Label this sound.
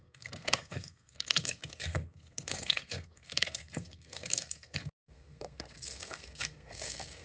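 slime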